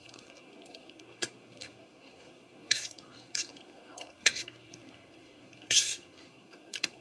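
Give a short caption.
Close-up eating sounds of spaghetti carbonara: wet slurps and chews of noodles and fork clinks against a ceramic plate, coming in short irregular bursts.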